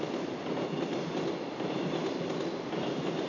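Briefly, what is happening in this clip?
Container freight train hauled by an EF81 electric locomotive running through, its wheels clicking over the rail joints as the flatcars pass.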